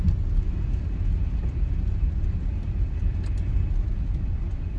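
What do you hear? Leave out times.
Car cabin noise while driving on a wet road in rain: a steady low rumble of engine and tyres, with light scattered ticks of raindrops on the glass.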